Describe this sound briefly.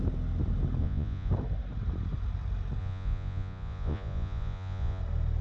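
Lamborghini R6.185 DCR tractor's six-cylinder diesel engine running steadily under load as it pulls a five-furrow reversible plough through heavy wet soil.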